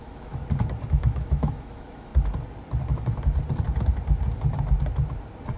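Typing on a computer keyboard: a quick run of keystrokes, a short pause about two seconds in, then a longer run of keystrokes that stops shortly before the end.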